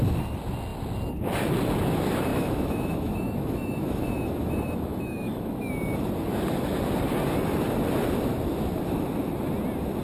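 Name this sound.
variometer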